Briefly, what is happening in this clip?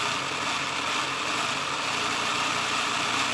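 A LEGO electric motor running steadily, driving a LEGO model four-cylinder engine's plastic pistons, crankshaft and rubber timing belt, with a fast, even mechanical rattle.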